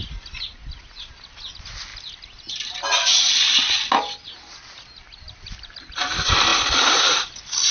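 Parboiled paddy grains rustling and hissing as they are scraped into a metal tray with a metal skimmer and poured from the tray into an aluminium bowl, in two swishing stretches. A single sharp knock partway through the first is the tray striking the bowl.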